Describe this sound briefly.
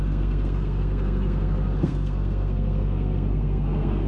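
Fishing boat's engine running steadily under way.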